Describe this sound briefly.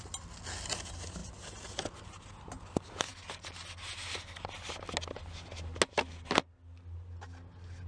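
Scraping, rustling and sharp clicks of a card being pushed through a front door's letterbox flap, handled close to the microphone, over a low steady rumble. The clicks come irregularly.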